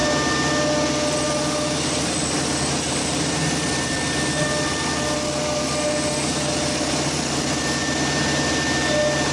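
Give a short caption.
OMNI 1530 ATC CNC router with a circular saw blade on its spindle, running with a loud, steady machine noise.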